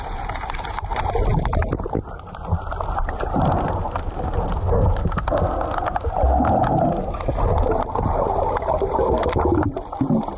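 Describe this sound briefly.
Muffled, uneven rushing and gurgling of seawater moving around a submerged camera.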